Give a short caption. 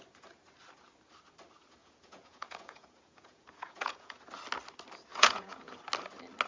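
School supplies and plastic packaging being handled and packed by hand: irregular crinkling, rustling and small clicks and knocks.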